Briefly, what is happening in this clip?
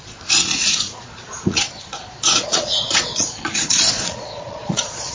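Hand tool and fingers scraping and digging through potting soil around a desert rose's roots in a terracotta bonsai pot: a string of short, irregular crunching scrapes. The soil is being loosened so that the plant can be lifted higher in its pot.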